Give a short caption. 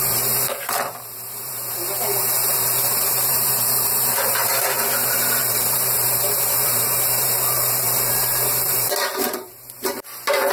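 Steel cooking pots and plates knocking and clinking against each other now and then, over a steady hiss and a low hum.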